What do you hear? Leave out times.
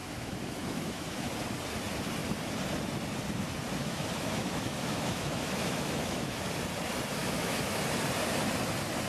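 Steady rushing of a rocky mountain stream pouring over a small waterfall, mixed with wind noise on the microphone.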